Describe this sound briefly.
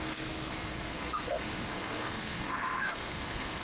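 Newborn Dalmatian puppies squeaking and whimpering faintly while they nurse, in a few short high squeaks.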